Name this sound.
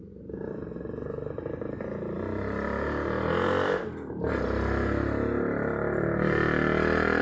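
vehicle engine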